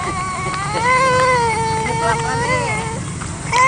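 A toddler's long, drawn-out whining cry starting about a second in and held for about two seconds, falling slightly in pitch, with another cry beginning near the end.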